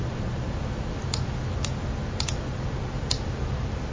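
Computer mouse clicks: five short, sharp clicks spread over about two seconds, two of them in quick succession like a double-click, over a faint steady low hum.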